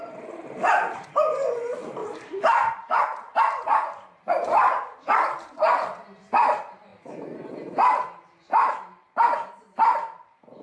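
Small Shih Tzu barking at the television over and over, short high yaps about every half second, with a brief pause a little past the middle.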